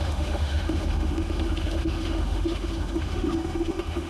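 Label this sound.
pouring water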